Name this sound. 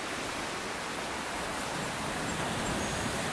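ocean surf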